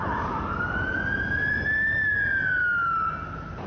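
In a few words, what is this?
siren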